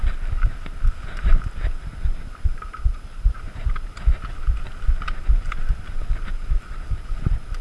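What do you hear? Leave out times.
Bicycle jolting over rough trail ground: a steady rushing noise with repeated low bumps and knocking rattles.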